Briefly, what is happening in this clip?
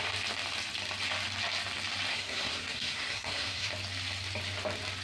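Curry leaves, pandan leaf and garlic sizzling in hot oil in a non-stick frying pan, the tempering stage of the curry. They are stirred with a spatula that clicks and scrapes against the pan now and then.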